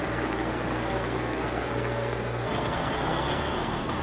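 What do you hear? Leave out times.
Semi truck diesel engine running at low speed while the truck manoeuvres slowly. The engine note steps to a different pitch a few times.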